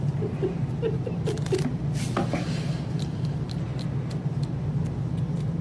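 Kitten nibbling and biting a crunchy cheese puff: soft, irregular crunching clicks, a few of them close together about one and a half seconds in.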